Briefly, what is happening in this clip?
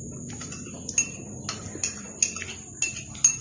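Eating noises from a meal eaten by hand.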